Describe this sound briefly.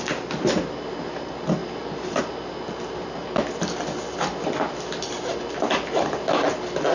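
Large cardboard shipping box being opened and handled: scattered scrapes, knocks and rustles of cardboard.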